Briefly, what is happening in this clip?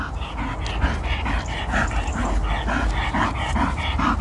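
Bull terrier panting rapidly and evenly, tired out from fetching.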